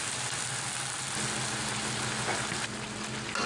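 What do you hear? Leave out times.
Eel and spaghetti sizzling in a wok as a metal spatula scrapes and turns them.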